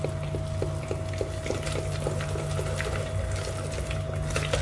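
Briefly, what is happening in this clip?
Wire hand whisk beating a thick flour-and-milk yeast batter in a glass bowl.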